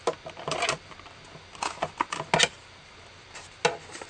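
Irregular clicks, taps and light clatter of plastic plates being handled on a Big Shot die-cutting machine, as the platform, embossing folder and cutting pad are taken out and set up, with some paper handling among them. They come in three short flurries rather than a steady cranking rhythm.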